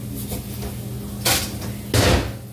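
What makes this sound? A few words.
cabinet door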